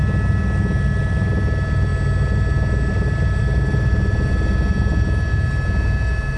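Helicopter heard from inside the cabin on approach to landing: a steady low rotor and engine rumble with a constant high turbine whine over it.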